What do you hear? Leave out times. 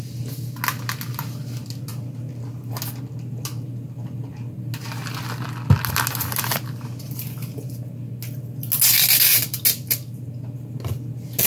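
Paper food wrappers and small condiment packets being handled, crinkling and tearing in irregular bursts over a steady low hum.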